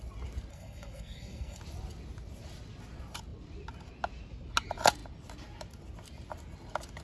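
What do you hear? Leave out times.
Small screws being driven into a plastic toy train body with a hand screwdriver: faint scraping and light clicks.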